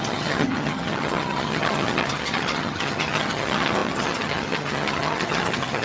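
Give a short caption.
Steel station roof and platform fittings rattling and clattering without letup as an earthquake shakes the station.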